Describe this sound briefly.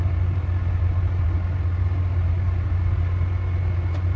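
Steady low machine hum, like a motor running without change.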